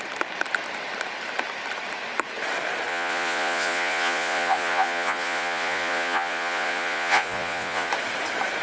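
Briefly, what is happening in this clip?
A hatchet splitting small softwood kindling sticks on a wooden board.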